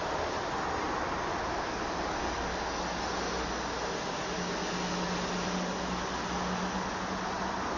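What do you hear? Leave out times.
Steady low rumble of distant engines.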